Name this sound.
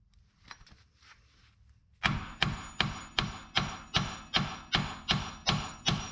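hammer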